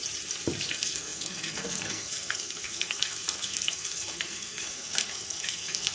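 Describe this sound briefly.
A ladle stirs fried pakoras through a pot of hot, steaming kadhi: wet stirring and sloshing over a steady hiss, with a few knocks of the ladle against the pot.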